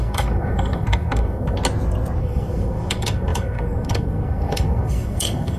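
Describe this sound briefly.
Scattered light clicks and taps, irregular in timing and strength, as a hand tool works at a metal clamp on a scooter's transmission case. A low steady rumble runs underneath.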